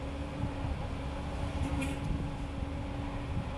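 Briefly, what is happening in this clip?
Loaded truck's engine running steadily at low road speed, with a low rumble of the drive and road, heard from riding on top of the cab.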